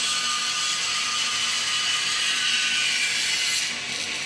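Band saw with a thin curve-cutting blade cutting a solid-wood board fed by hand: a steady whirring hiss that eases a little near the end.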